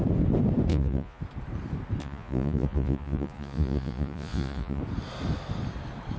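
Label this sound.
wind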